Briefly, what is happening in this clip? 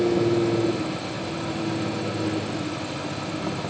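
Aircraft engine running at low power, heard from inside the cockpit during the landing flare.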